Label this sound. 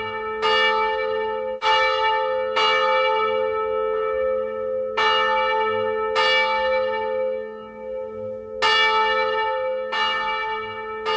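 bell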